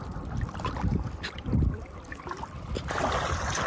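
Water splashing and lapping as a macaque swims, paddling through the canal water, with a surge of sloshing about three seconds in. Low, uneven rumbles of wind on the microphone run underneath.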